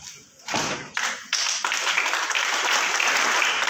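Two sharp slaps of cadets' hands striking their drill rifles as a guard of honour comes to the present arms, then steady applause from a crowd starting about one and a half seconds in.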